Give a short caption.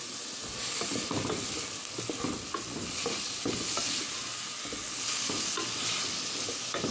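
Diced tomato, onion and garlic sizzling in hot oil in a metal pot, stirred with a wooden spoon that knocks against the pot now and then.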